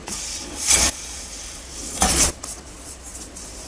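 Mostly near silence, broken twice by faint, brief rustles of cardstock being handled, about one second and about two seconds in, as a freshly glued panel is pressed down onto the card base.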